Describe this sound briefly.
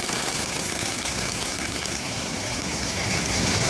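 Stearman biplane's radial engine running in flight, heard from the open cockpit mixed with rushing wind.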